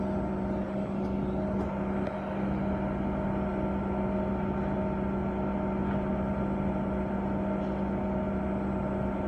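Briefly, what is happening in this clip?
City transit bus standing with its engine and cabin machinery running, heard from inside the cabin.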